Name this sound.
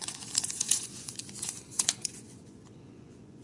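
foil wrapper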